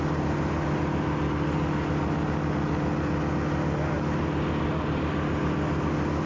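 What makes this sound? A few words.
chainsaw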